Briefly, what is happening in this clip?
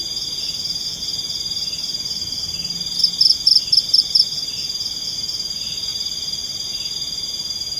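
Tropical night-time forest chorus of calling insects and frogs: a steady high-pitched drone over a regular pulsing chirp.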